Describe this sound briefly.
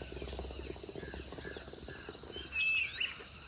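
Steady high-pitched insect chorus of crickets.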